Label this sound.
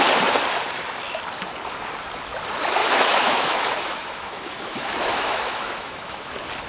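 waves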